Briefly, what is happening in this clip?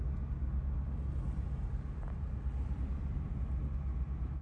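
Steady low rumble of a car driving along a town road, heard from inside the cabin.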